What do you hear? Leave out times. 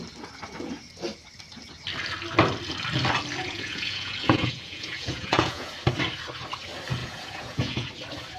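Water running from a tap over dishes being rinsed by hand. Plastic and metal bowls, a colander and utensils clink and knock against each other.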